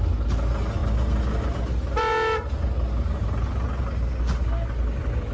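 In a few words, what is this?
car horn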